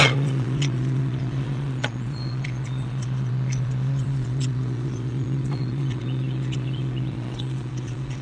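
Small metallic clicks and clinks of hand tools and hardware as a wire terminal and nut are fitted by hand, with one sharper knock about half a second in. A steady low mechanical hum carries on underneath.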